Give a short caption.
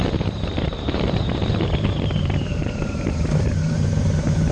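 Motorcycle engine running under way with wind rushing over the microphone.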